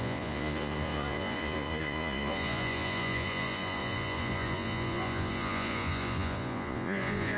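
Queensland Rail New Generation Rollingstock electric train passing close along a platform: steady rumble of wheels and running gear with a thin, steady high tone over it.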